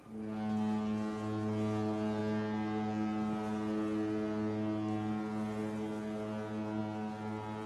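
A cruise ship's horn sounding one long, low, steady blast, starting under half a second in and holding until near the end, the horn signal of a ship departing.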